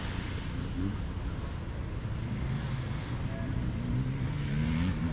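Dirt bike engine running at low revs with small throttle changes, with people's voices in the background.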